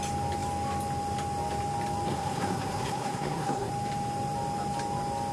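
Steady cabin noise inside a Boeing 737-900ER before takeoff: a constant low hum with a loud, even whine held on one pitch, and a few faint clicks.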